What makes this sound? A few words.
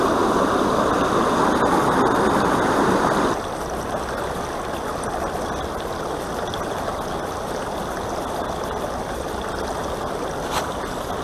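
stream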